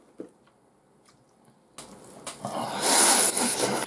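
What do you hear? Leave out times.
A man slurping ramen noodles.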